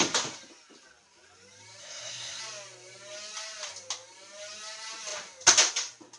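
Motorized Nerf flywheel blaster whirring, its motor pitch wavering up and down, with two loud rapid bursts of shots: one right at the start and one about five and a half seconds in.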